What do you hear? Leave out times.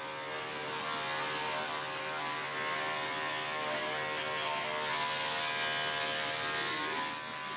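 Electric dog clippers running steadily with a faint, even hum while the blade shaves down a pelt-matted coat, the sound swelling a little now and then as the blade works through the mats.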